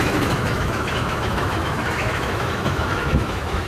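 Mine train roller coaster running along its steel track, a steady rumble and rattle of the train's wheels on the rails.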